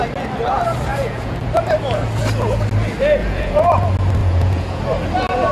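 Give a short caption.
Footballers' shouts and calls during play.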